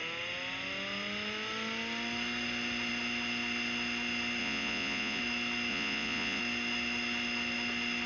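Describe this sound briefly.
Seagate ST-212 hard drive's spindle motor spinning up its platter with the cover off.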